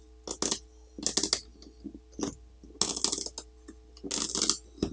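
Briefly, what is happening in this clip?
Fingers working on an opened smartphone make scattered light clicks and taps.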